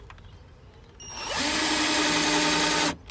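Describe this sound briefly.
Cordless drill driving a screw through a curtain rail into plastic interior trim.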